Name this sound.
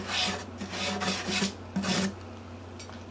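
rubbing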